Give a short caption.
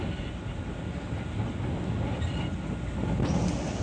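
MRT-3 metro train running, heard from inside the carriage: a steady rumble of the train in motion.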